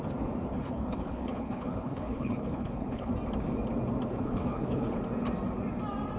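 Steady road and engine noise heard inside a car's cabin while it drives at about 65 km/h, with light irregular ticks scattered through it.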